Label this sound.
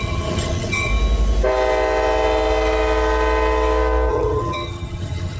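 diesel locomotive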